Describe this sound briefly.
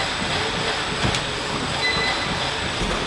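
Footfalls of a runner thudding on a treadmill belt over the treadmill's steady running noise.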